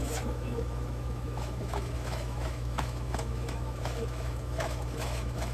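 Bottle gourd and ground pork sautéing faintly in a frying pan, with a run of light, irregularly spaced clicks as black pepper is shaken from a container held over the pan.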